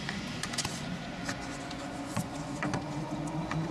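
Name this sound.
trim tool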